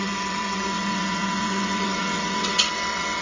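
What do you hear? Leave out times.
Small Harbor Freight mini chop saw's electric motor running steadily with its blade spinning free, a steady hum.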